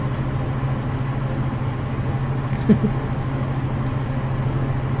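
A steady low hum, with one brief faint gliding sound about two and a half seconds in.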